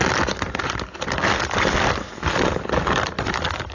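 Plastic mailing bag crinkling and rustling as hands pull it open and rummage through the packets inside, with a sharper crackle about two seconds in.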